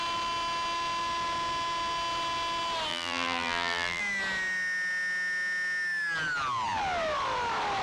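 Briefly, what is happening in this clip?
Electric motor and propeller of a ParkZone Striker RC flying wing, heard from its onboard camera.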